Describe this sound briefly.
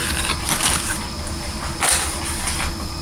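Someone chewing a mouthful of sub sandwich, with several sharp, wet mouth smacks.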